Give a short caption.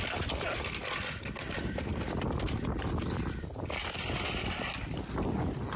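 Irregular scraping and rustling as a trout is pulled up through an ice-fishing hole by hand and onto the ice.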